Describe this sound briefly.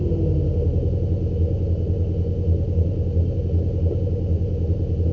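An engine running steadily at a raised speed.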